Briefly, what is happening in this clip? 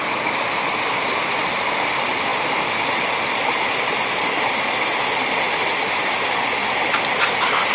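Small stream running fast and splashing over a log jam and stones: a steady rushing of water.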